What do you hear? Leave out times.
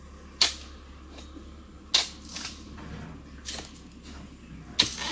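Pruning blade chopping into the frond bases of an oil palm.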